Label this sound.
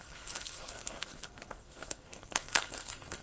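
bubble wrap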